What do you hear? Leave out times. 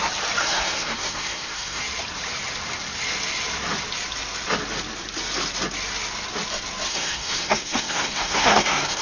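Water spraying in a steady hiss that swells and fades as the jet moves.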